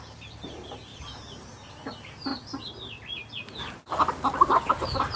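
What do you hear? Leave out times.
A flock of chickens clucking and squawking.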